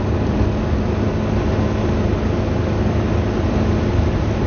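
Steady low drone of a 22-foot motorhome cruising at highway speed: engine and tyre-on-road noise heard from inside the cab.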